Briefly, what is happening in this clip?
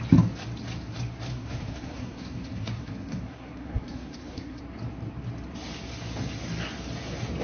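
Kitchen tap running into a stainless-steel sink, rinsing freshly boiled glass noodles in a metal colander.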